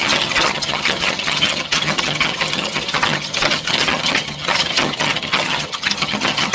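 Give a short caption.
Hailstorm: a dense, continuous clatter of hailstones pelting down.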